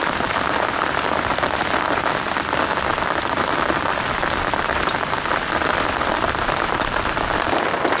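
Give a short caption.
Steady rain falling.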